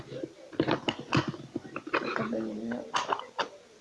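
Handling of a clear plastic slime container: a series of irregular sharp plastic clicks and crackles.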